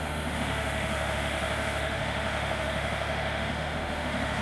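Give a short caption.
Wood-Mizer LT40 sawmill's 35-horsepower diesel engine running steadily.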